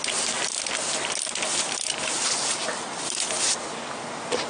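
Torque wrench ratchet head clicking in five short bursts as it is swung back and forth, running down the 10 mm bolt that holds a Toyota VVT-i engine's camshaft position sensor.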